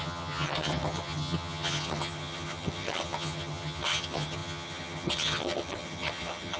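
Thin, squishy plastic water bottle being handled, giving scattered crinkles and clicks of the plastic. A low hum fades out in the first few seconds.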